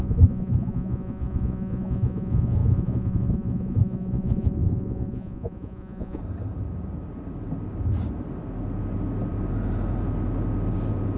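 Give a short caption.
Engine of a snow-clearing machine working through deep snow, heard from its cab.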